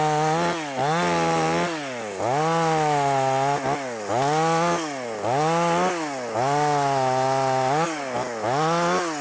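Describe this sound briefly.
25.4 cc two-stroke top-handle arborist chainsaw running as soon as it is pulled, with no choke.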